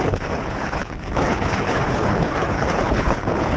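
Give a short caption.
Heavy wind buffeting the action camera's microphone, a dense steady rush with brief lulls, over choppy water splashing around a sea kayak's bow.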